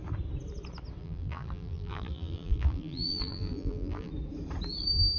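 A bird whistling two long, even high notes in the second half, over footsteps on a dirt forest path and a low rumble of wind and handling on the microphone.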